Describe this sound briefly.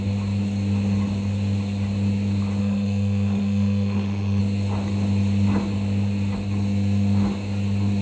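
Arçelik 5083 washing machine running mid-programme with mops in the drum: a steady low hum, with faint irregular splashing and ticking of water and wet fabric.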